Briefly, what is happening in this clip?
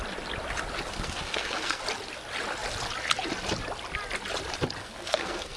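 Water splashing and lapping around a moving kayak.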